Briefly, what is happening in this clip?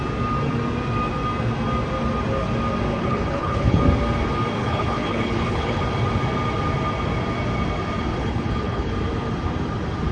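Seoul Subway Line 3 electric train pulling out of an underground station.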